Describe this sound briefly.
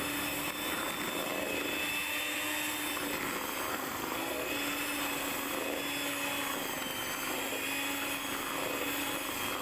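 Miyako electric hand mixer switched on and running steadily on a slow setting: a motor whine with a low hum. Its beaters are working flour into a butter-and-egg cookie dough.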